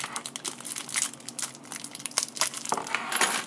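Plastic wrapper of a Bakugan dog tag pack being crinkled and torn open by hand, a rapid, irregular crackling.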